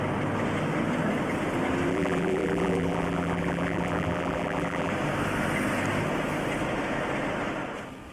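Steady engine and vehicle noise, with an engine note that rises briefly about one and a half seconds in; it drops away suddenly near the end.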